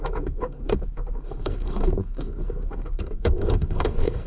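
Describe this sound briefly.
Scattered small clicks and rustles of a USB cable being handled and plugged into a car's dashboard USB port, over a steady low hum.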